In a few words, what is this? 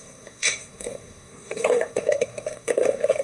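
kitchen utensils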